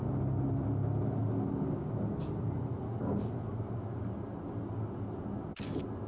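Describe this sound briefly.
Bus cabin sound on the move: engine and road noise, the engine note rising and falling a few times as the bus pulls along.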